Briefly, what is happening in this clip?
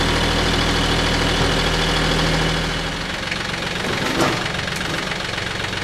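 An engine running at idle, its speed shifting up and back down a couple of times.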